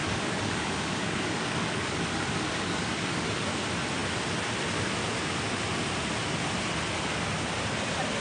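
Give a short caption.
Muddy floodwater pouring over a ledge in a broad cascade: a loud, steady rush of falling water.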